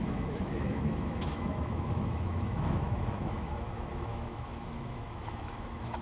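San Francisco cable car rolling along its street track: a steady low rumble from the wheels on the rails and the cable running under the street. A sharp click comes about one and a half seconds in, and a couple more near the end.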